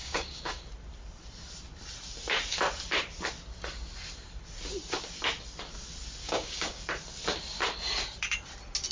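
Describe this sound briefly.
Handling noise from a partly disassembled Sony DSC-QX10 camera being turned over and worked on by hand: irregular small clicks, taps and rubbing of its plastic and metal parts, bunched into short flurries, over a faint steady hiss.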